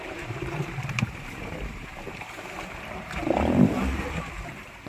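Water splashing against a boat's hull as a hooked eel thrashes at the surface, loudest about three and a half seconds in, over a steady background hiss.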